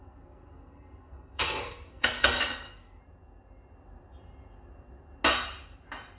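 Sharp kitchen knocks as a wire whisk and a mixing bowl are struck against hard surfaces. Three come in quick succession about one and a half seconds in and two more near the end, each ringing briefly.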